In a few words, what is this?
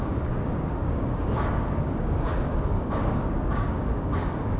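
footsteps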